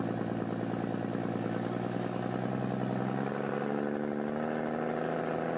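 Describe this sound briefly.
John Deere 6620 tractor's turbocharged six-cylinder diesel running through a straight-pipe exhaust, heard from inside the cab.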